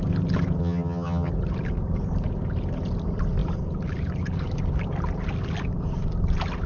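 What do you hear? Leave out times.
Outrigger fishing boat's motor running steadily, with water splashing against the hull and scattered knocks of gear on the boat.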